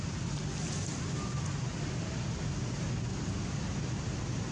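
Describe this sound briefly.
Steady outdoor background noise: a low rumble with an even hiss over it, with no monkey calls heard.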